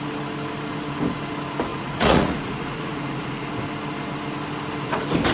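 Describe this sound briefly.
Rear-loader garbage truck.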